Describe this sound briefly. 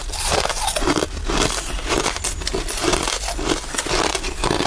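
Crushed ice being bitten and chewed close to a clip-on microphone.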